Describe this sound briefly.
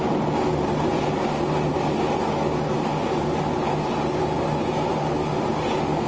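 Mill steam engine running steadily: a loud, even mechanical din with a constant low hum underneath.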